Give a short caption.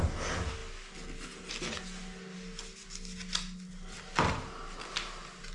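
A corded jigsaw being handled on a wooden workbench while a blade is changed: scattered clicks and knocks of the tool's body and blade clamp.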